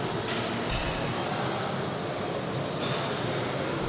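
Steady, even background noise of a large gym hall, with a short thud just under a second in.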